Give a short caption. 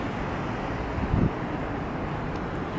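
Steady outdoor urban background noise, mostly a low rumble.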